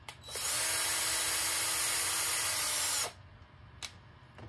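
Cordless drill running at a steady speed for about three seconds, its bit boring out a hole in a 3D-printed plastic part to widen it, then stopping suddenly.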